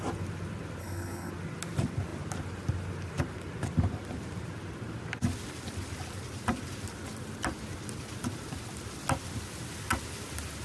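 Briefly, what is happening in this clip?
Hands squeezing and poking glossy slime, giving sharp wet clicks and pops from air pockets.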